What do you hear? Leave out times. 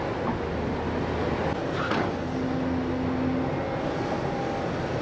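Crawler excavator at work: its diesel engine running steadily under load with a faint steady whine, and a few sharp metallic clanks from the bucket and boom.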